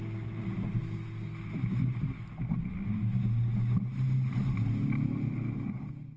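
Inflatable coach boat's outboard motor running steadily under way, with wind buffeting the microphone and water splashing; it cuts off suddenly near the end.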